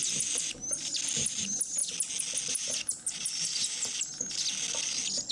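Cockatiel chick giving high, rasping food-begging calls while being syringe-fed, in stretches of about a second with short breaks between them.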